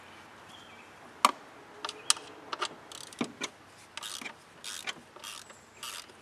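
Socket ratchet wrench clicking in short strokes as bolts holding the belt cover under a lawn mower deck are snugged up, with one sharp metal click about one and a half seconds in.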